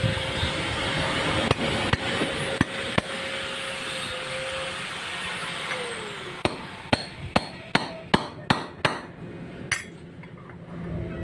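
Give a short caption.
A hammer strikes a steel drift to drive a needle bearing into the bore of a Honda Click 125 torque drive.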